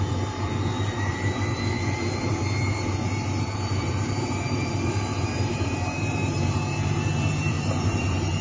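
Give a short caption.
Luxor WM 1042 front-loading washing machine spinning up.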